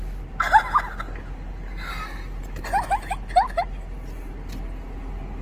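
A young girl's excited, high-pitched squeals and gasps of surprise: short rising squeaks in two bunches, about half a second in and again about two and a half seconds in.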